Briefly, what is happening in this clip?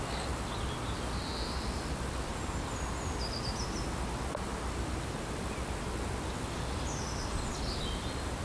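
Small birds chirping and trilling in short, scattered calls over a steady low background rumble.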